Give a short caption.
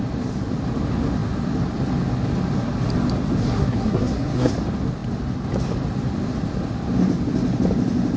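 City bus engine droning steadily under load, heard from inside the cabin, with a few brief knocks and rattles of the body. The rider calls the bus worn out, 'screaming' and in need of care.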